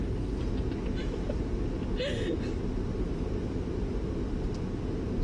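Steady low rumble of a car's engine and tyres heard inside the cabin while it moves slowly, with a brief burst of voice about two seconds in.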